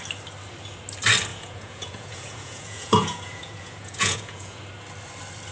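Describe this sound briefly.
Handfuls of wet, soaked green gram (mung beans) dropped into a metal pressure-cooker pot: about six short, scattered patters and clinks.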